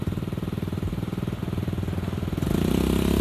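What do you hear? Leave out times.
Road traffic going by.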